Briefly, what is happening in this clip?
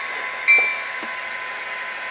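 LokSound decoder in a Kato SD40-2 model diesel locomotive playing its EMD prime-mover sound steadily through the model's small speaker, with no bass.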